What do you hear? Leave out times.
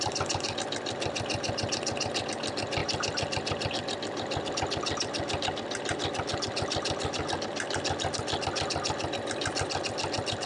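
Domestic sewing machine stitching steadily at speed during free-motion quilting, its needle and spring-loaded hopping foot making a rapid, even ticking run.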